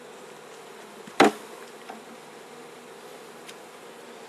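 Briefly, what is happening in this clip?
A mass of honeybees buzzing steadily as a freshly dumped package colony settles onto the hive frames.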